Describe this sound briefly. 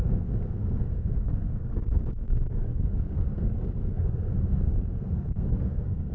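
Heavy surf breaking and washing up a sand beach, a loud, steady low rush, with wind buffeting the microphone.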